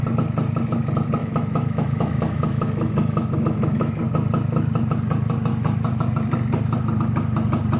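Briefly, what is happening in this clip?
Yamaha SS110 underbone motorcycle engine idling steadily.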